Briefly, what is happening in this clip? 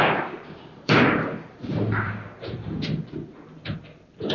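Table football (foosball) game in play: a quick, irregular run of sharp knocks and clacks as the ball is struck by the plastic figures and bangs against the table, with the louder slams scattered through.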